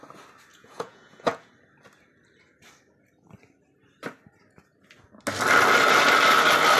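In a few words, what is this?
mixer grinder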